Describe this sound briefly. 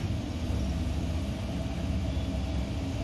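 Steady low roar of a restaurant wok burner firing under a wok of soup at a rolling boil.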